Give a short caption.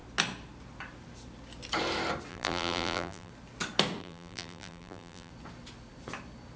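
Scattered metal clicks and knocks as a tension control bolt and its washer and nut are handled and fitted into a bolt tension tester, over a steady low hum.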